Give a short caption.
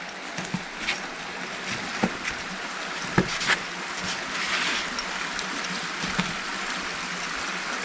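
Creek water running over rocks: a steady rush.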